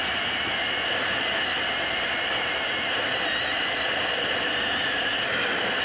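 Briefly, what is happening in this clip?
Suzuki GSR750 inline-four motorcycle engine running under way, with wind rushing over the microphone.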